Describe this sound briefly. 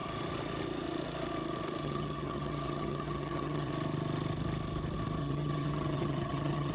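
Motorcycle engine running at low, steady revs as the bike rides slowly through snow, with a thin steady whine above the engine note.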